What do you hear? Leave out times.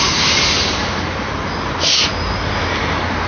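Two short breathy noises close to the microphone over a quiet outdoor background.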